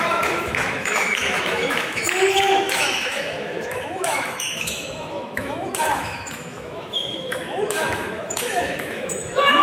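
Table tennis rally: the celluloid ball clicks off rubber paddles and bounces on the table in an irregular quick run of hits, echoing in a large hall. Voices run underneath, and a loud voice breaks in near the end.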